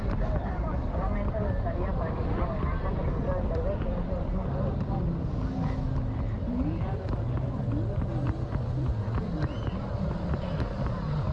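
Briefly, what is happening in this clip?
Busy street-market ambience: several people talking at once close by, over a steady low rumble of traffic.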